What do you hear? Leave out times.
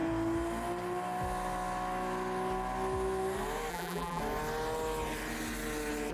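Race car engine at high revs under full acceleration, its note climbing steadily.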